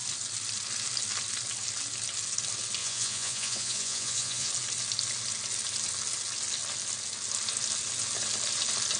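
Besan-coated fish pieces deep-frying in hot oil in a steel wok on medium heat: a steady sizzle with fine crackling.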